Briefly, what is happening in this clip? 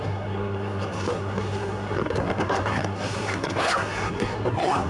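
Zipper of a waterproof phone case being drawn shut in a series of short pulls, over a steady low hum.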